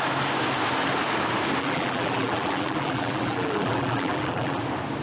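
Motorboat under way: a steady rush of wind and water with the engine's low hum underneath, fading out near the end.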